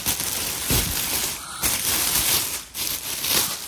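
Plastic packaging bag crinkling and rustling as hands pull at it and the cloth wrap around a subwoofer in its cardboard box, with a soft thump about a second in.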